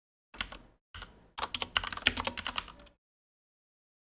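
Computer keyboard typing: quick runs of keystrokes, a short burst about half a second in and a longer, denser one from about a second to three seconds.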